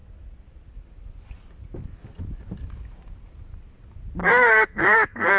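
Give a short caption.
Mallard hen quacks blown on a duck call: four single quacks, two more.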